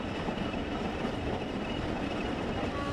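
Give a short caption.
Class 20 diesel locomotive running along the line, heard from the cab window: engine and rail noise.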